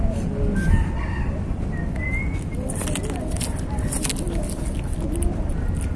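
A cat biting and chewing a raw fish: a run of short, sharp clicks between about two and a half and four seconds in. Faint bird calls sound in the background.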